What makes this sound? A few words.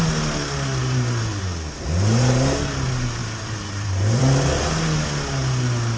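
car engine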